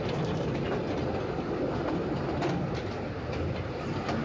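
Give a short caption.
Taipingshan Bong Bong train, a small diesel narrow-gauge forest train, running steadily along the track, heard from aboard a carriage: a continuous rumble of motor and wheels with scattered clacks from the rails.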